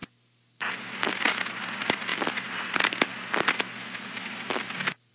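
Radio scanner channel keyed open with no voice: hiss and crackling static over a steady low hum. It drops out briefly near the start, then cuts off sharply near the end as the squelch closes.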